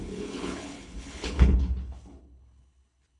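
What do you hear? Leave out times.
Metal closet door being moved.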